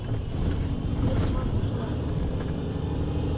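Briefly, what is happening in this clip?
VDL Citea LLE 120 city bus under way.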